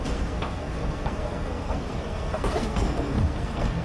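Steady low rumble of a BTS Skytrain train running through the elevated station, with a few sharp clicks about two and a half seconds in.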